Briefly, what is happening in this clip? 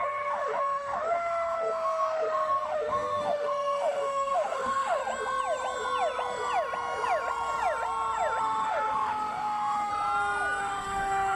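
Several fire truck sirens sounding at once as a line of fire engines passes.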